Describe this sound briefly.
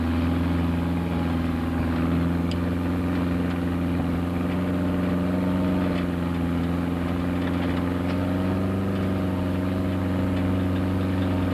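Vehicle engine running steadily from inside the cabin while driving on a snow-covered road, with its pitch drifting slightly as the speed changes, over a hiss of road noise.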